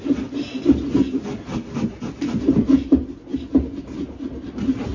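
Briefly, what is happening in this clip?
Small pumpkin-carving tool sawing and scraping through a pumpkin's shell.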